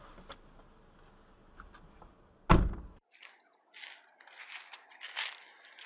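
A car door shutting with a heavy thud just under three seconds in, after a low rumble from the car's cabin. Then come scattered, lighter rustling and scuffing sounds.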